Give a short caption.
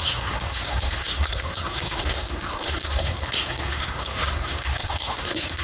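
Domestic ducklings peeping while pecking feed from a metal bowl, their beaks tapping the metal in quick irregular clicks over a low rumble.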